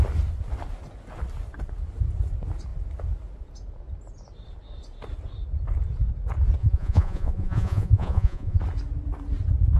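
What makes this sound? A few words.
stream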